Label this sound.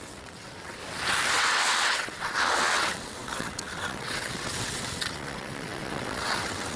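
skiing wind noise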